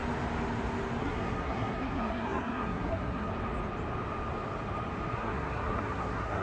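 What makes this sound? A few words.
jet airliner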